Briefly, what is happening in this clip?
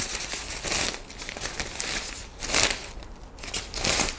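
Plastic packaging and a fabric cover rustling and crinkling in irregular bursts as they are unpacked and handled.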